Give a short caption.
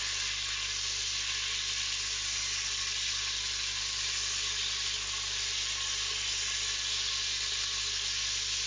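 Cubes of beef sizzling as they sear in hot olive oil in a stainless pressure cooker.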